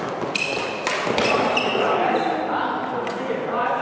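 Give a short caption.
Badminton doubles rally: rackets striking the shuttlecock in repeated sharp cracks, with short high squeaks of court shoes on the mat and background voices in a large echoing hall.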